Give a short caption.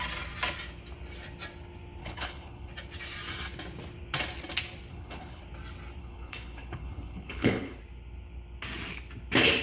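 Metal parts of a small outboard's recoil starter clicking and rattling as they are handled and fitted together.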